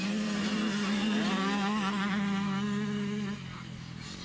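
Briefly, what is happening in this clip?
Quad bike engines running.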